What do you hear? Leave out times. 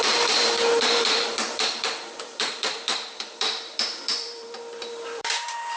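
Hammer tapping the ring gear of a Corporate 9¼ differential to drive it off the differential carrier.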